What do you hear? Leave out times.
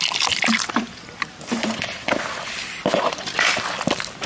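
A hand mixing crumbly spinach-paste flour dough in a steel bowl as water trickles in: irregular wet squishing and crumbling, with fingers scraping the metal bowl.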